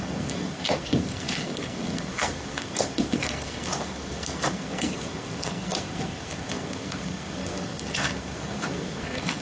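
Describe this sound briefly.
Hands kneading and pressing slime in a glass dish while black eyeshadow powder and beads are worked in: irregular sticky pops, clicks and crackles, some of them sharp, over a soft squishing.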